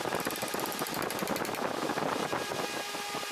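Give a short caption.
Reciprocating saw plunged into a pine beam, running hard and chewing out the waste wood of a mortise with a fast, rattling cutting stroke.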